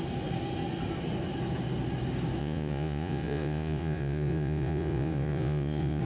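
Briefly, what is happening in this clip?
Inside a Dubai Metro train carriage running at speed.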